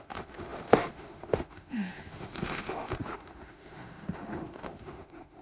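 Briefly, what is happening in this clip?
Scissors cutting packing tape on a cardboard box and the tape tearing away, with the cardboard flaps scraping and crackling. Irregular snaps and crinkles throughout.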